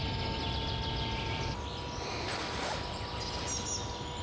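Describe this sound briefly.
Woodland birdsong: several small songbirds singing and calling in short, repeated high phrases, over a faint steady hum.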